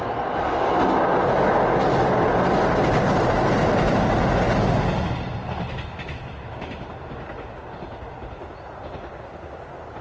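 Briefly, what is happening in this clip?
KiHa 85 series diesel multiple unit passing by.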